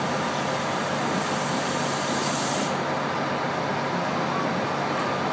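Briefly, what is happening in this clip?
Peter Pan motorcoach's diesel engine running steadily close by.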